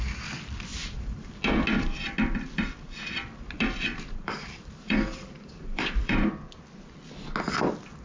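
A metal spoon knocking and scraping against a cooking pot as cooked rice is spooned in and spread. The knocks come in an irregular string, the loudest about one and a half seconds in.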